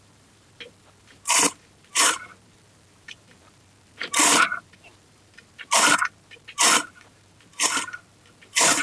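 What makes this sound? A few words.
fabric rustling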